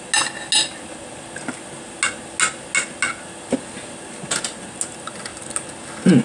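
Metal fork and spoon clinking and scraping against a ceramic plate and a glass bowl while eating: a dozen or so sharp, irregular clicks.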